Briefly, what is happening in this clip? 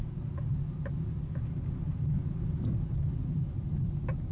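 Car driving slowly, heard from inside the cabin: a steady low rumble of engine and tyres, with several short knocks.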